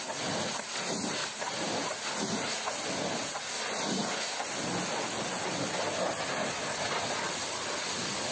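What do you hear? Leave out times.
High-pressure washer jet spraying water against a truck's cab panels and front wheel.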